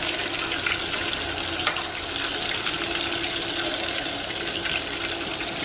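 Hot oil sizzling and bubbling steadily as Hot Cheeto–coated mozzarella sticks deep-fry in a pot, with one sharp click a little over one and a half seconds in.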